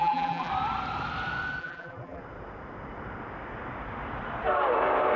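A train horn sounding with its pitch falling steadily as the train runs away, then a briefly held higher note. After a quieter stretch, an approaching Amtrak Acela blasts its multi-note chord horn loudly about four and a half seconds in.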